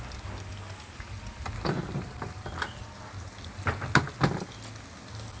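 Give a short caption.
Chicken nuggets deep-frying in hot oil in a wok, a steady sizzle.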